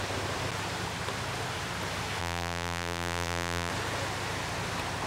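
Steady outdoor lakeshore ambience: an even hiss of wind and small lake waves washing on a pebble shore, with a faint steady low hum underneath and no distinct events.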